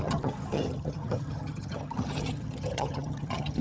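Boat motor idling with a steady low hum, with one sharp knock on the boat about three quarters of a second in and a few lighter knocks after it.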